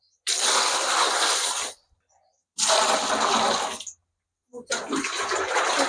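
Liquid poured in a thick stream into a plastic drum of dried cow-dung cakes, gushing and splashing as it foams up. It comes in three spells, each starting and cutting off suddenly.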